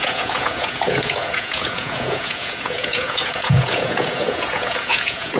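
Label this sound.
water faucet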